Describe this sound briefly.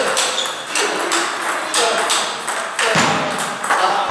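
Table tennis balls clicking off rackets and table tops: many sharp, irregular strikes, with indistinct voices in the background.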